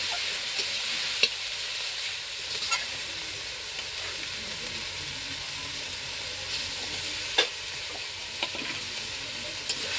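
Onions with garlic and ginger paste sizzling in hot oil in a metal karahi, stirred with a long metal spatula that scrapes and knocks against the pan now and then; the sharpest knock comes a little past halfway, and the sizzle grows louder near the end.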